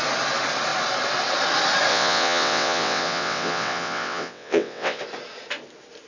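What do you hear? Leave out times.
Model railway train running on sectional track.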